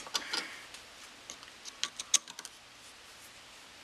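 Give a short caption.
A hammer tapping a flat screwdriver against a stuck U-joint retaining clip in a driveshaft yoke held in a vise. Light metal clinks and scrapes come first.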